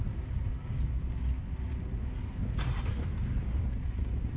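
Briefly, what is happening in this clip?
Wind rumbling on the microphone of a camera on a moving bicycle, a steady low buffeting.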